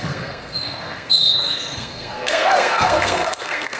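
Referee's whistle blowing a short, shrill blast a little over a second in, followed by shouting voices echoing in a gym.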